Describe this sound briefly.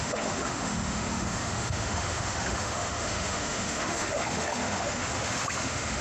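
River water flowing and splashing around people wading in it, a steady rushing hiss, with a few low rumbles.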